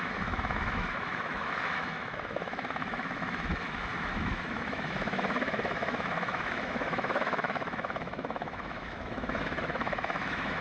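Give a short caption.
Sikorsky MH-60T Jayhawk helicopter with twin General Electric T700 turboshaft engines and rotors running at close range as it lifts off into a low hover. The sound is loud, dense and steady.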